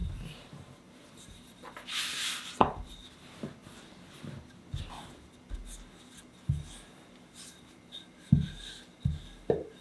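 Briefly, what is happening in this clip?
Wooden rolling pin rolling out a sheet of pie dough on a countertop: soft, irregular knocks and thumps as the pin is pressed, rolled and set down.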